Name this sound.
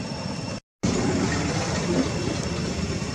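vehicle engine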